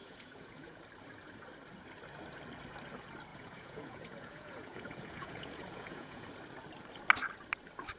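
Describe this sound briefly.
Scuba diver breathing through a regulator, heard underwater: a few short hissing inhalations and longer bubbling exhalations.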